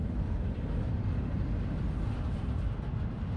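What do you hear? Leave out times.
Mostly empty double-stack intermodal well cars of a freight train rolling past: a steady low rumble of steel wheels on rail.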